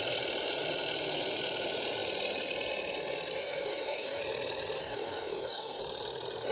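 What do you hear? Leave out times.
Radio-controlled scale models running.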